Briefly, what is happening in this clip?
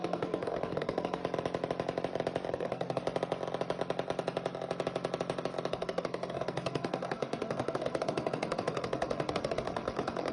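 Old Homelite Super Wiz bow-bar chainsaw's two-stroke engine running steadily, firing in rapid, even pulses.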